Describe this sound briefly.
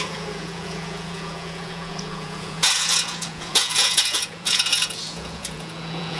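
A forklift engine runs with a steady low hum.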